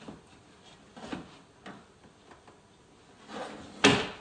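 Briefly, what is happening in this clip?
Hands working inside a Toyota RAV4's door with the trim panel off.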